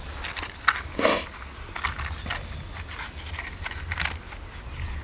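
Dry twigs and forest litter crackling and snapping under handling or footsteps, with one louder crunch about a second in.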